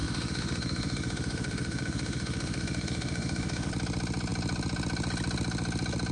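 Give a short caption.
Water pump's small engine running steadily at an unchanging speed.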